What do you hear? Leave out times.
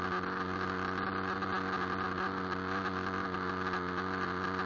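Traxxas Nitro Rustler's small two-stroke nitro engine idling.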